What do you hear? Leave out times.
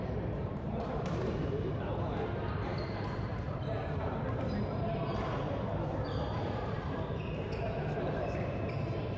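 Badminton rackets striking shuttlecocks in sharp, irregular smacks from several courts at once, echoing in a large sports hall, over the steady chatter of many players' voices.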